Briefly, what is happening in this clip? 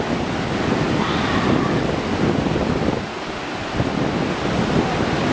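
Ocean surf breaking and washing up the beach in a steady wash of noise, with wind buffeting the microphone.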